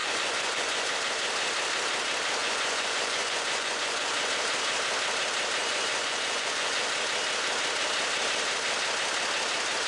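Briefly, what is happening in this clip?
John Deere 5400 tractor's three-cylinder turbo diesel engine starting up on fresh oil.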